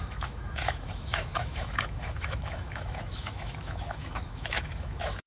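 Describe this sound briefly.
Giant panda chewing a bamboo shoot.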